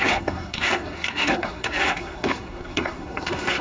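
Irregular rasping scrapes and knocks of a cooking utensil worked against a large pot, as when food is stirred and scraped in bulk.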